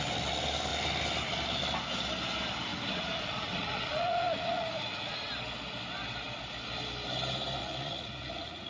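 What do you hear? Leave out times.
Diesel farm tractor engine pulling a heavy trolley load of sugarcane, running steadily under load and fading gradually as it moves away.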